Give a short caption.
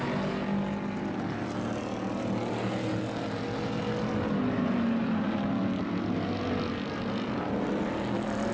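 A pack of hobby-class race pickup trucks running hard around an oval track: several engines at once, their pitches rising and falling as the trucks come through the turns and down the straights.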